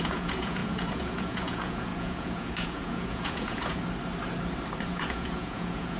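Manual straight-stitch sewing machine worked slowly by its hand wheel, its needle mechanism clicking and ticking irregularly as it stitches through the fabric, with two sharper clicks. A steady low hum runs underneath.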